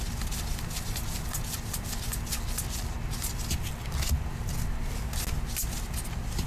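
Stack of Topps baseball cards being flipped through by hand, each card slid off the front of the pile: a run of light, irregular card flicks and rubs.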